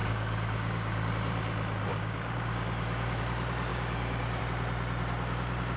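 Four-wheel drive's engine running with a steady low hum while its front winch pulls the vehicle up onto a rock; the hum drops slightly in pitch near the end.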